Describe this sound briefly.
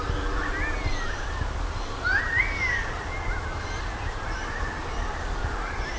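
Birds calling outdoors.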